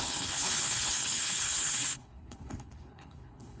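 Cordless ratchet running on a seat-mounting bolt, undoing it, then cutting off about two seconds in; a few light clicks and knocks follow.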